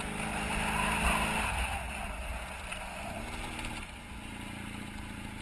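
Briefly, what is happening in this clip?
BMW F800GS's parallel-twin engine running on the move, its pitch rising and falling with the throttle over a steady low rumble.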